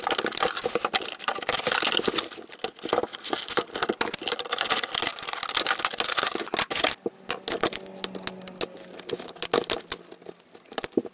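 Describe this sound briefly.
Toy packaging being opened by hand: clear plastic tray and cardboard crinkling, tearing and rustling.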